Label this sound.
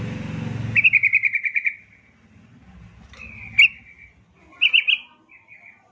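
bulbul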